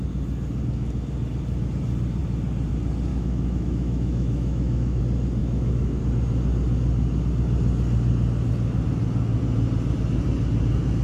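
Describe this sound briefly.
Diesel locomotive of an approaching train.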